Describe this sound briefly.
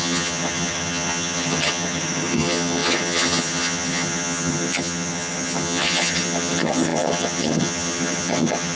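A steady high-pitched insect drone runs under scattered sharp clicks and knocks.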